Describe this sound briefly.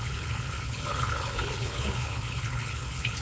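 Bathroom sink tap running steadily into the basin while water is splashed onto the face with the hands, with a few sharp clicks along the way.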